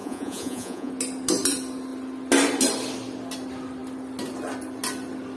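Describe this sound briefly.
A steel spoon stirring and scraping in a steel cooking pan, with irregular sharp clinks and knocks of metal on metal. A steady low hum runs underneath.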